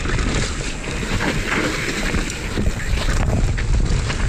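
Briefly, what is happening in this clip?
Wind buffeting the camera microphone, with the tyres rolling over a dirt trail and the mountain bike knocking and rattling over bumps on a fast descent.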